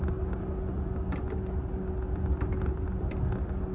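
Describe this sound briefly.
Running noise inside a Yurikamome automated rubber-tyred train car at speed: a steady low rumble of the tyres on the guideway with a constant hum, and occasional light ticks and rattles.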